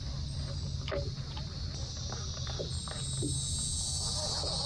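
Steady high-pitched insect chorus, growing a little stronger toward the end, with one sharp click about a second in and a few faint taps.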